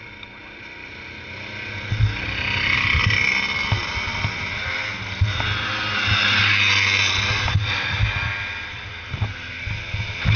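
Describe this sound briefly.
Racing kart engine heard from on board.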